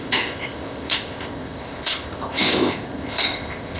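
Metal fork and spoon clinking against a ceramic soup bowl while eating, about four sharp clinks with the loudest a little after three seconds in. A longer, softer noise comes just before it.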